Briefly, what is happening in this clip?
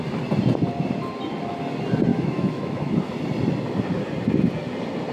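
Container freight train wagons rolling past close by, the wheels clattering over the rail joints with sharp knocks now and then.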